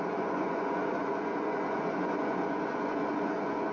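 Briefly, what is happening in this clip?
Steady running noise of HO-scale model trains on a layout, even and unbroken throughout.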